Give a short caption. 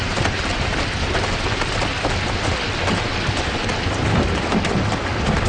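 Dust and small rubble from the blast falling continuously, a dense hail of small ticks over a steady low rumble.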